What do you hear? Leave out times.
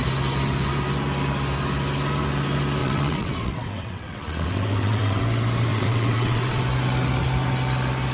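Tractor diesel engine running steadily while the tractor drives with straw bales on its front loader.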